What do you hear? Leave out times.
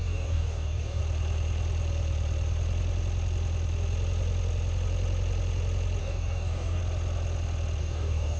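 Swamp buggy's engine running steadily while the machine drives on its low-pressure tires, a loud deep drone.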